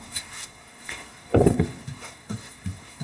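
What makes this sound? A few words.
rolling pin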